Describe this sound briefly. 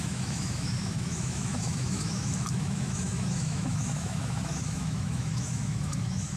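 Outdoor forest ambience.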